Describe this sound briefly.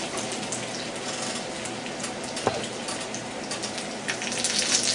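Breaded stuffed chicken breast searing in oil in a nonstick frying pan: a steady sizzle with scattered pops and crackles, over a faint steady hum.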